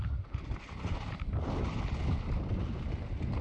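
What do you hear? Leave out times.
Wind rushing over the microphone together with the rumble and rattle of a mountain bike riding fast down a dirt trail, with knocks as it runs over bumps.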